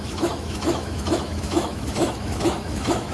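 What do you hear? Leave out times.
CW-800SBD courier-bag making machine running.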